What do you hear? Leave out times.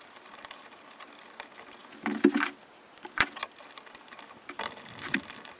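Small metallic clicks, clinks and scrapes of hand tools working electrical cable at a plastic electrical box, with a couple of duller knocks.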